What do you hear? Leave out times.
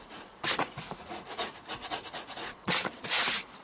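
Hands handling the leatherette-covered case of an HMV Model 102 portable gramophone.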